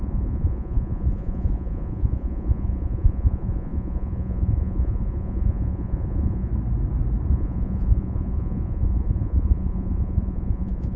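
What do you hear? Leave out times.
A vehicle running.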